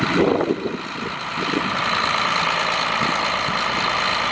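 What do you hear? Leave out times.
John Deere 9200 tractor's 10.5-litre six-cylinder turbo diesel engine running steadily.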